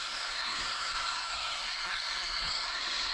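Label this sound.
motor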